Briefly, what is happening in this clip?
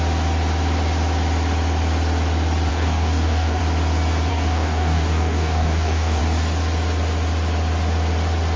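Timberking 2000 band sawmill running at full throttle, its engine giving a steady drone while the band blade saws through an ash log.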